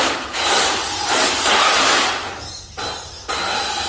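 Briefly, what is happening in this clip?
Electric Redcat Racing Volcano RC truck, fitted with a new 21-tooth pinion, driven in a series of short bursts across a slippery garage floor: its motor and gears whir and its tyres spin, stopping and starting several times.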